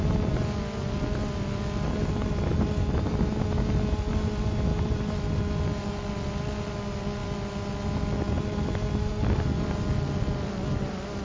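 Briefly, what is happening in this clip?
Quadcopter's electric motors and propellers whining steadily, heard close up from its onboard camera with wind noise over the microphone. The pitch shifts slightly a couple of times.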